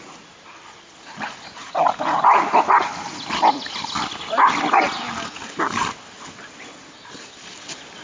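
Two dogs, a tan American Staffordshire Terrier and a black dog, play-fighting and giving short barks: a cluster about one and a half to two and a half seconds in, another about four and a half seconds in, and a last one about five and a half seconds in.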